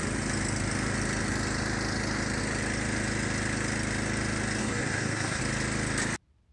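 Snowblower running steadily and loud as it is pushed through deep snow, clearing it. The sound begins abruptly and cuts off suddenly about a second before the end.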